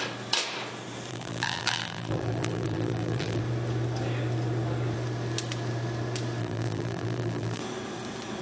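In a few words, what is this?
kitchen work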